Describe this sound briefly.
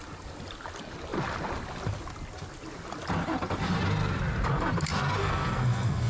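Wind and water noise around a small fishing boat at sea, with scattered knocks.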